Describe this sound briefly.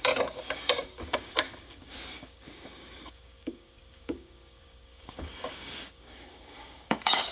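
Wrench clinking and knocking against a metal fitting as it is tightened into a fuel transfer pump.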